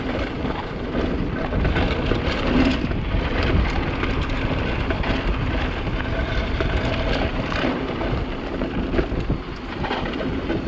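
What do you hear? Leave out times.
Mountain bike riding over rough ground: tyres crunching and the bike rattling, with wind on the action camera's microphone. A steady rush dotted with many small knocks.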